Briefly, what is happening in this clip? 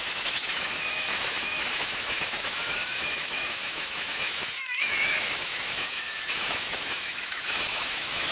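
Aldi wood-turning lathe spinning a timber blank while a hand chisel cuts it: a steady hissing scrape of the tool in the wood, with a faint wavering whine on top. It breaks off briefly a few times.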